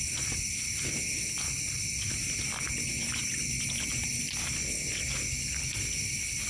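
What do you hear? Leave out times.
Night insects calling together, a steady high-pitched chorus of several trills held at once, over a low rumble with a few faint clicks.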